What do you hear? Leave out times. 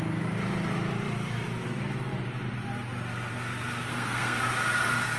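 Steady low electric hum.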